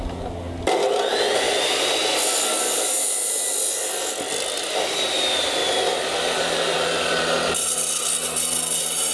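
RIDGID abrasive cutoff (chop) saw starting up about a second in and grinding through a half-inch plain-bar iron baluster, the spinning wheel's pitch sliding under a loud hiss of metal being cut.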